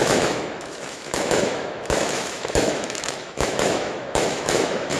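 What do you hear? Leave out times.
Aerial fireworks going off in rapid succession.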